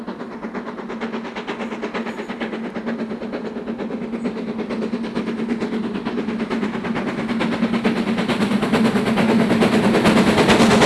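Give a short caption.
Steam locomotive hauling a train at speed towards the listener, its fast, even exhaust beats over a steady hum growing louder as it nears.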